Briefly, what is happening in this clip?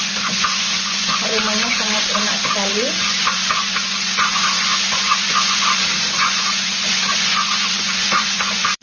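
Sliced onions sizzling in hot oil in a nonstick frying pan, wilting as they sauté, while chopsticks stir them and tap and scrape against the pan.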